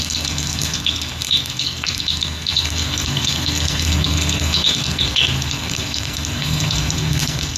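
Chopped garlic frying in hot oil in a pan, a steady sizzle with frequent sharp crackles and pops: the garlic being sautéed until fragrant.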